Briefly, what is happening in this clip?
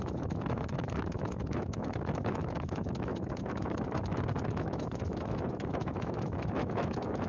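Mangalarga horse's hooves striking asphalt in its esquipado gait, a rapid, even clip-clop without a break.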